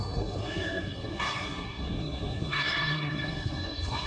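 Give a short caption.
Bow-type wire and cable bunching machine running at speed.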